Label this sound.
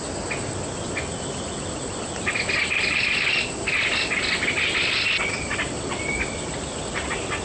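babbler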